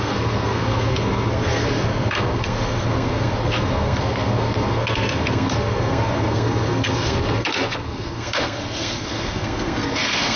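Chess pieces being set down on a folding chess board, a handful of sharp taps spread through the seconds. Under them runs a steady low hum that drops away about eight seconds in. A short rustling rush comes near the end.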